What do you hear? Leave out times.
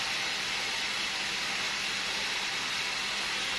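Band sawmill running, its blade cutting lengthwise through a teak log: a steady hissing whir.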